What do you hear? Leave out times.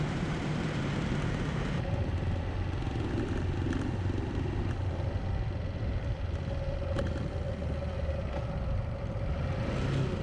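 Motorbike engine running on the move.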